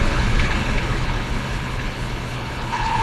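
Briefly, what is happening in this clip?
Cabin noise inside a 2011 Chevy Volt at speed on a track: steady road, tyre and wind noise.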